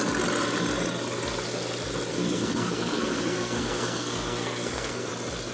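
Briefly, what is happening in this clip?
InSinkErator Contractor 1000 (1 HP) garbage disposal running with the tap on, grinding pineapple and melon scraps.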